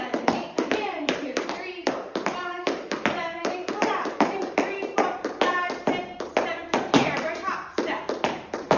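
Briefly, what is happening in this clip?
Tap shoes striking a studio floor in quick, rhythmic runs of taps as a tap step sequence is danced, with a woman's voice over them for much of the time.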